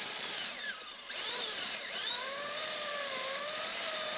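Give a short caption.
Kyosho Blizzard RC snowcat's electric motor and gear drive whining, picked up close by its onboard camera. The whine rises and falls in pitch with the throttle and drops out briefly several times.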